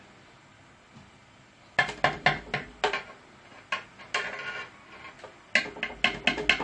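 A metal skimmer clinking and scraping against an aluminium cooking pot and ceramic serving plates while sauce is spooned over roast chicken. A run of sharp clinks starts about one and a half seconds in and continues almost to the end.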